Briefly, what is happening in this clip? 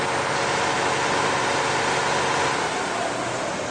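Turbocharged Toyota 1HZ straight-six diesel held under load on a chassis dyno at about 2,800 rpm, with a steady rush of noise over the engine note.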